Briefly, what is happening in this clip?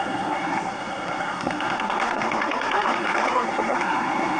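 A mini excavator's hydraulic breaker hammering in rapid, steady blows at concrete that has set hard inside a mixer truck's drum.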